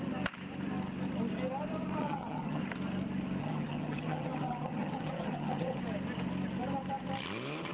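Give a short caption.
Portable fire pump engine running steadily.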